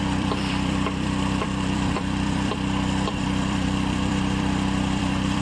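Engine-driven hydraulic rail weld trimmer running steadily as it shears the excess thermit weld metal off the rail, with faint regular ticks about twice a second for the first few seconds.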